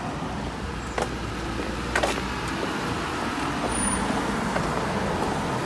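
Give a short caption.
Road traffic: a car driving by on the nearby street.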